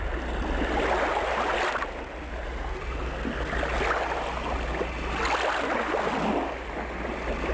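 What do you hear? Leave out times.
Ocean surf.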